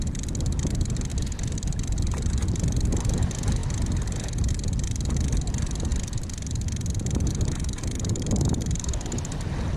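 Wind buffeting the microphone, with the steady high whir of a conventional fishing reel being cranked to bring up a hooked fish. The whir stops about nine seconds in as the fish reaches the surface.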